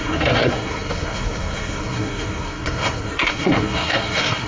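A metal cooking pot and spoon clinking and knocking as the pot of pasta is handled and moved to the sink for draining: a soft knock about half a second in, a few clinks around three and a half to four seconds, and a sharp knock near the end.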